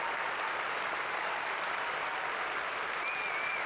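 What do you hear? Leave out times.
Large audience applauding.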